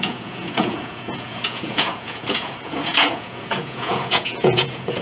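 Hands handling loose wooden pieces and wood chips: scattered light clicks, knocks and scrapes, with one sharper knock about three seconds in.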